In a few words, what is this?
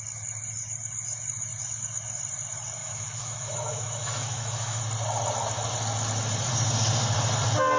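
train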